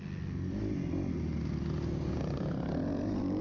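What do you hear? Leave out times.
2012 Kawasaki KX250F's single-cylinder four-stroke engine, heard from on the bike, revving up and dropping back again and again as the rider accelerates, shifts and backs off.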